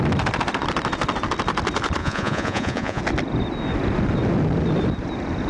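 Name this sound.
wind noise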